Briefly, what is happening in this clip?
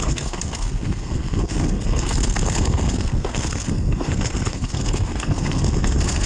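Mountain bike ridden fast down a rough dirt trail, heard through a GoPro mounted on the bike: a constant clatter and rattle over roots and bumps, with tyre rumble and many small knocks.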